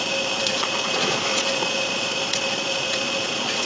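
Steady electrical hum with a high whine and hiss, over which come a few faint clicks of small plastic model-kit parts being pressed together by hand, the clearest about two and a half seconds in.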